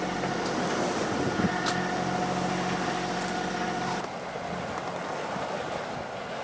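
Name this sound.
boat engine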